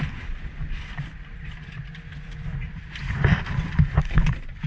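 Low steady rumble of wind and sea around a small open wooden boat while a longline is hauled in by hand. About two and a half seconds in, a run of sharp knocks and thumps starts and continues, the loudest sounds here.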